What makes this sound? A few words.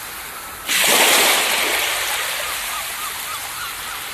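ocean waves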